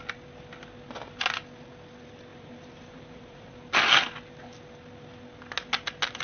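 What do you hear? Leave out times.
Small plastic beads clicking and rattling against each other and the plastic tray as they are picked out and threaded onto a string, in scattered irregular clicks. A faint steady hum runs underneath.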